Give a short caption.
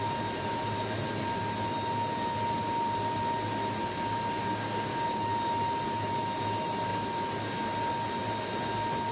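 Military transport aircraft engines running, heard from the open rear cargo ramp, with a strong steady high whine over the engine noise.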